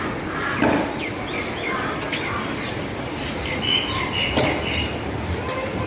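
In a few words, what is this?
birds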